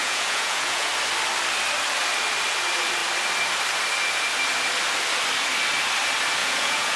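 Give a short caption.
Water falling steadily from a tiered indoor fountain and splashing into its pool, an even rushing that does not change.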